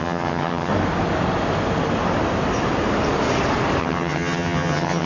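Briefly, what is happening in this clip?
City street traffic noise, a steady wash of passing cars.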